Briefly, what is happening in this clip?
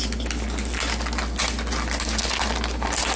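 Baking paper crinkling and crackling in irregular bursts as gloved hands peel it away from the sides of a green tea sponge cake.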